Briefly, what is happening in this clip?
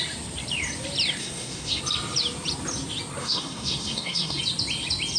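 Outdoor birds chirping in rapid trains of short, high calls that repeat again and again, over a steady high insect drone.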